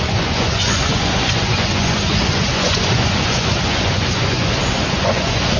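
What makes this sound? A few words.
forest ambience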